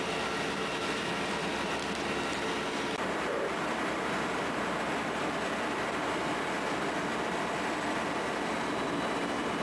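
A heavy engine running steadily under a loud, constant rushing noise; its tone shifts about three seconds in.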